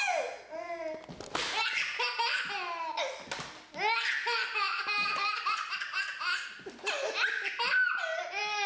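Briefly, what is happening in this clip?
A toddler laughing, in a string of laughs with short breaks between them.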